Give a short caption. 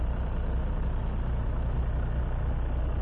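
1970 Massey Ferguson 135's 2.5-litre three-cylinder Perkins diesel engine running steadily under load while the tractor pulls a two-furrow reversible plough through the soil.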